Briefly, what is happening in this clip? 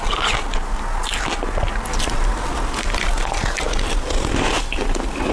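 Close-miked chewing of shaved ice, a dense, irregular run of crunches and crackles, with a metal spoon scraping and clinking through the ice in a glass bowl.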